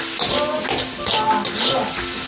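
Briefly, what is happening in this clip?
Metal spoon stirring and scraping a thick masala paste in a metal kadai, knocking against the pan again and again over the sizzle of frying.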